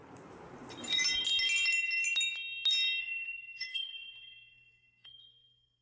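Wind chimes tinkling: a cluster of high, bell-like notes struck about a second in and again near three seconds, ringing on and fading out by about five seconds.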